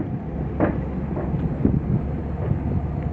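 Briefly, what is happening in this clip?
Wind buffeting the microphone over a steady low rumble, with a few brief knocks here and there.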